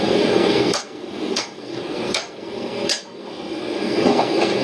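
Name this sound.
hammer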